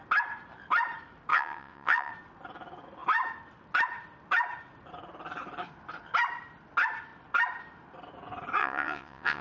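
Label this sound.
parrot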